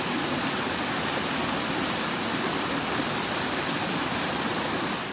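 Steady rush of Dudhsagar Falls in heavy monsoon flow, an even wash of falling water. It drops away suddenly near the end.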